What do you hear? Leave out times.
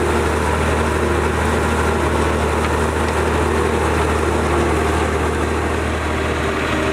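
David Brown 1594 tractor's diesel engine running steadily under load while pulling a plough, heard from inside the cab.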